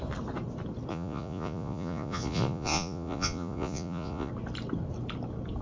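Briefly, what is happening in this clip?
Close-miked chewing of pad thai noodles: soft wet mouth sounds and lip smacks, broken by scattered short clicks.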